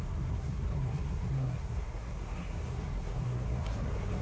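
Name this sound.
car engine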